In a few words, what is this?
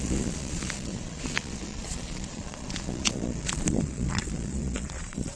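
wind noise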